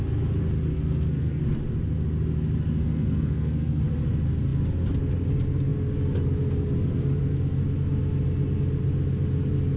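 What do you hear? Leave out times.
Tractor engine running steadily, heard from inside the cab, its low drone shifting slightly in pitch now and then. Faint scattered clicks sound over it.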